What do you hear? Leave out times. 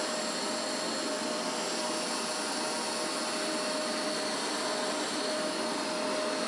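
Riccar Brilliance R30P upright vacuum cleaner running, with a steady motor whine, as it sweeps a hard floor.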